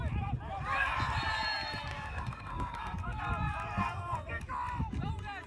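Several people shouting at once during a live play, with long drawn-out yells that overlap for a few seconds before fading near the end, over a low rumble.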